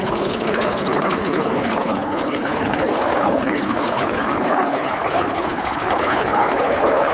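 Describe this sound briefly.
Radio-controlled Rafale model jet flying overhead. Its engine runs steadily and loudly, and the pitch sweeps slowly up and down as the jet passes and turns.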